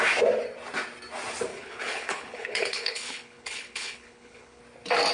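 Several short squirts of an aerosol lubricant can, sprayed onto the painted clamp bolts of an MTV park brake chamber to free them for removal, bunched together about three seconds in. There is a knock or two near the start and near the end.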